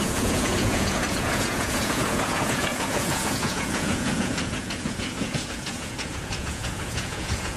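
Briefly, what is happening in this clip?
Steam locomotive noise: a loud, steady hiss of steam with the sound of a train running.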